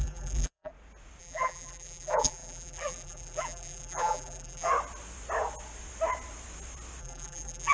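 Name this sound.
dog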